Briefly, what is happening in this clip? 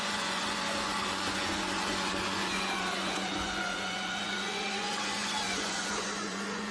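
Deebot robot vacuum cleaner running with a steady hum and hiss.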